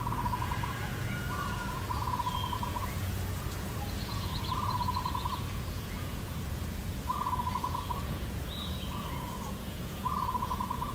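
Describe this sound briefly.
Short hooting animal calls repeated in bouts.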